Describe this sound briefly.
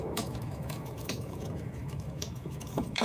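Scattered metal clicks, clinks and knocks of a cordless angle grinder being taken apart by hand on a wooden table: battery, guard, flange and nut coming off and being set down.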